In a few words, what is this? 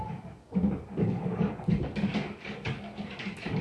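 upstairs thumping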